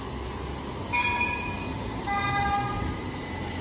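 A street tram passing close by, rolling with a steady low rumble. A held high tone sounds from about a second in, then gives way to a lower held tone that lasts until near the end.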